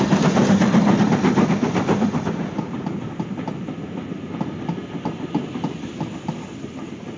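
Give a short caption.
A BR Standard Class 4MT tank steam locomotive working a train of coaches, its exhaust and running noise growing steadily louder as it approaches.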